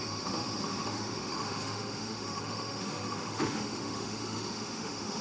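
Steady drone of heavy diesel engines: a tipper dump truck running close by, with backhoe loaders working behind it. A short knock sounds a little past halfway.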